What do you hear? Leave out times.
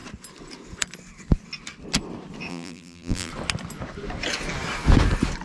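Sharp clicks and knocks from handling a baitcasting rod and reel.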